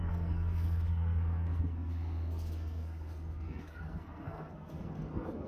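UH-60 Black Hawk helicopter flying overhead, its rotors giving a steady low drone that is loud for about two seconds and then fades away as the helicopter flies off.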